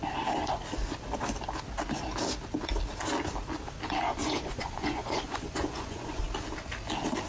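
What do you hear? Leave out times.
Close-miked mukbang eating sounds from bowls of very spicy chili-oil soup: irregular slurps, mouth smacks and chopsticks clicking on porcelain bowls, with breaths blown out through pursed lips.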